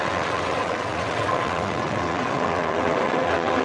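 Steady rumble of an approaching Canadian National freight train led by three diesel locomotives.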